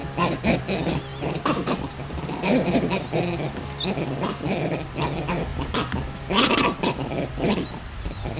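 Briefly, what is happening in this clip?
Vervet monkeys calling during a fight between two troops through a fence.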